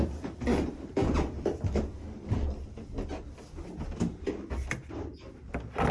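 Irregular light knocks and clicks, a few a second, with a louder knock near the end.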